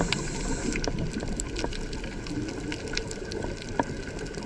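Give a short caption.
Underwater reef ambience picked up by a camera in its housing: a steady fine crackle, typical of snapping shrimp on a coral reef.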